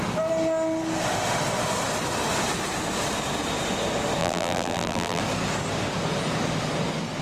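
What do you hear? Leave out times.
Class 60 diesel locomotive hauling a loaded train of tank wagons.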